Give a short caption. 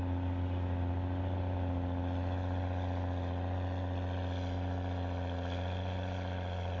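Case IH Puma 225 tractor's six-cylinder diesel engine running hard at a steady pitch under heavy load while pulling a tractor-pulling sledge.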